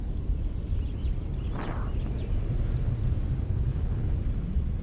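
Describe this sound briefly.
Wind rushing over the microphone, a steady low rumble, with faint high chirps scattered on top.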